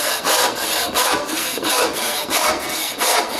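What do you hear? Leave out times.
Cordless drill boring into a wooden bench stop in three bursts.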